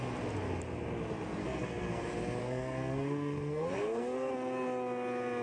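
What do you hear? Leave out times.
Snowmobile engine running under way, its pitch rising and falling again and again as the throttle is opened and let off.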